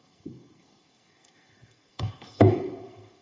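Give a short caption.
Knocks and thumps on a wooden pulpit picked up close by its microphone as someone steps up and handles it: a few soft thumps.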